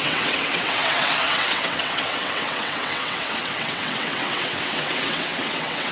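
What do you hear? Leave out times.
A Lionel tinplate steam locomotive and freight cars running on three-rail tubular track: a steady metallic rumble of wheels on the steel rails.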